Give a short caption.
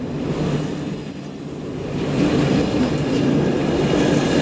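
Container wagons of an intermodal freight train rolling past at speed.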